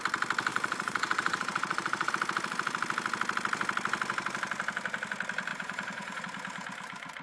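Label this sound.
diesel engine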